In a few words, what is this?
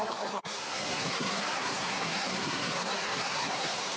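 ambient noise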